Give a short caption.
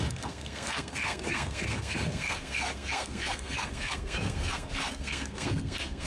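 Low steady hum of a fishing boat with scattered knocks and taps.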